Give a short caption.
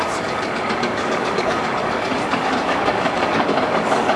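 Caterpillar 963C track loader's diesel engine running under load, with its steel tracks clattering as it drives across the excavation floor.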